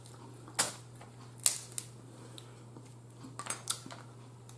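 Crab shells cracking and snapping as the meat is pulled out of snow crab legs: a scattering of short, sharp clicks and crackles, a few to a second, over a faint low hum.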